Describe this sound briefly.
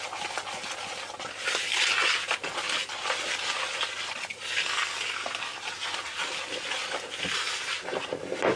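A hand whisk stirring thick flour-and-egg waffle batter in a bowl: a soft, scratchy mixing noise.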